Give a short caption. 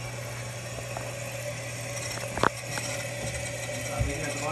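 Toilet tank fill valve refilling after a replacement.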